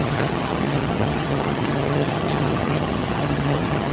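Steady room noise: an even hiss over a low hum, with a couple of faint ticks about two seconds in.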